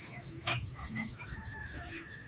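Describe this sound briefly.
A rooster crowing.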